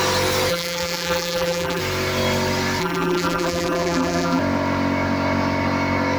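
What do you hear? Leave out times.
Water jet hissing as it sprays onto a screen-printing mesh to wash out the masked stencil, over a steady machine hum.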